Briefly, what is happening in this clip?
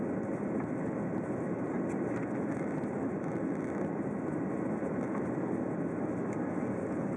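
Boeing 737-800's CFM56-7B turbofan engines at climb power, heard inside the cabin over the wing during the initial climb after takeoff: a steady, loud rushing noise with faint steady tones above it.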